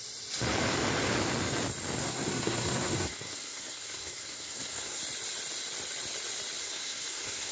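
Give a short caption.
Stainless steel pressure cooker whistling.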